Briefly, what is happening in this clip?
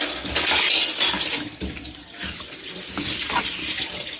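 A spatula stirring chicken pieces through a thick yogurt-and-spice marinade in an unheated non-stick pan. Irregular wet squelching and scraping strokes, with a few sharper knocks against the pan.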